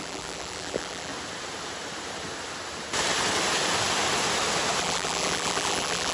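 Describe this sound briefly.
Creek water and a waterfall rushing: a steady hiss of falling and running water.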